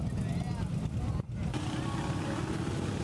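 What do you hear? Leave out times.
Many motorcycles and ATVs running past in a parade.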